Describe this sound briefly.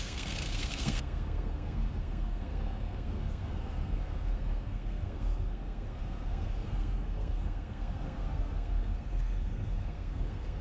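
Car driving on a wet road in the rain, heard from inside the cabin.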